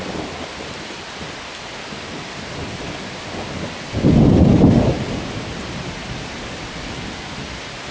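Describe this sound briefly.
Steady heavy rain hissing on lawns, pavement and the roof.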